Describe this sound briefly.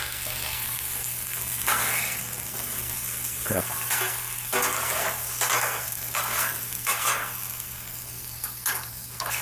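Sweet potato chunks sizzling in hot olive oil on a Blackstone steel griddle. Metal spatulas scrape and clack against the griddle top again and again as the chunks are stirred and flipped.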